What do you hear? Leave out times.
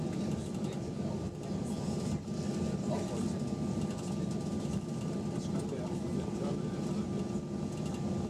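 Cabin noise of an Airbus A320-232 taxiing, its IAE V2500 engines near idle.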